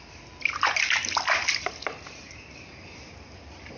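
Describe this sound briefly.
Water being splashed and sloshed by hand in a plastic basin, with a toy fish dropped in and swished about. It comes in bouts.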